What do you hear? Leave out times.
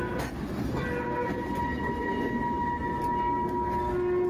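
Coal hopper cars rolling slowly past, their steel wheels rumbling on the rail and squealing in steady high tones that come and go.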